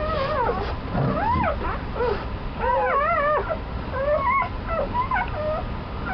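A litter of newborn puppies squeaking and whimpering: many short, high cries that rise and fall in pitch, several overlapping at once.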